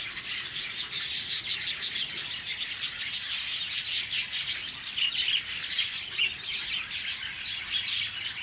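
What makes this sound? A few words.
budgerigar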